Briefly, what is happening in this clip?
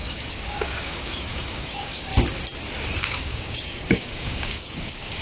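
Metal chain on a working elephant clinking and jangling in short irregular bursts as the elephant moves.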